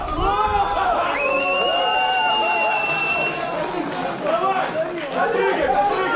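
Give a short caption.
A small crowd of spectators shouting and cheering over one another as the fight is stopped.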